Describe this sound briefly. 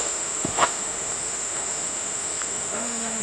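Small rocky forest stream trickling.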